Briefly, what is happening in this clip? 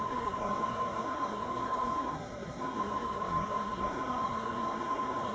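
Television speaker hissing with static from an input with no signal, under a steady high-pitched tone.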